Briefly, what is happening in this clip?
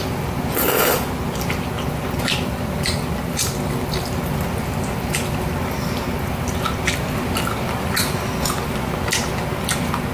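A person eating cold noodles in kimchi broth close to the microphone.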